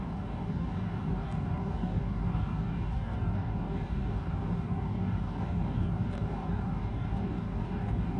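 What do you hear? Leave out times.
Jet airliner cabin noise: a steady drone of engines and rushing air during final approach and landing.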